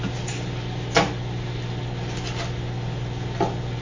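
Three light taps, the loudest about a second in, as plastic-wrapped jerky sticks are moved about on a wooden table, over a steady low hum.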